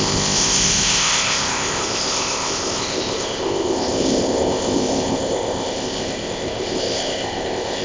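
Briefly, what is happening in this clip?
Freight cars of a long CN mixed-freight manifest rolling past at speed: a steady rush and hiss of steel wheels on rail that swells and eases as the cars go by.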